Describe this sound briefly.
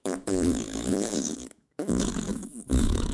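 A string of fart sounds.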